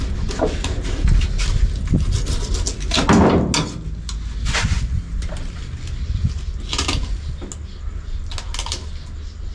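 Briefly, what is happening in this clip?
A filleting knife cutting and scraping along a large mouth nannygai's backbone on a plastic cutting board, with several sharp knocks of knife or fish on the board. A steady low rumble runs underneath.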